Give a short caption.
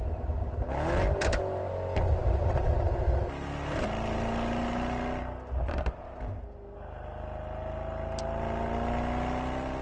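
Mercedes-AMG GT four-door coupé engine and exhaust revving hard, its pitch rising and falling through several accelerations and gearshifts.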